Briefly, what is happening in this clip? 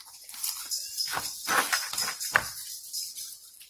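Hands smearing a thick mayonnaise-and-mustard coating over a raw turkey breast in a stainless steel pot.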